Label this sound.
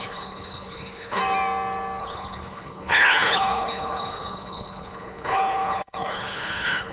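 church bell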